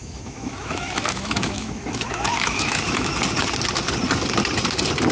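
Hard plastic wheels of a child's battery-powered ride-on toy jeep crunching and crackling over gravel as it drives, a rapid irregular clatter that grows louder about two seconds in.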